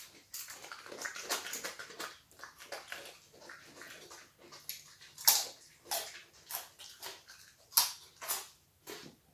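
A dog biting and chewing raw carrot: a run of crisp crunching, then separate sharp crunches, the loudest about halfway through and again near the end.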